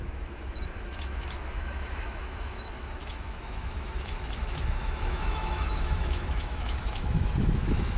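Airbus A310 jet engines as it comes in low to land, a steady rushing sound that grows louder as the aircraft nears. Low gusts of wind buffet the microphone near the end.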